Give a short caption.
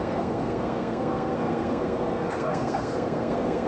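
Steady roar of a gas-fired glory hole and the hot shop's exhaust.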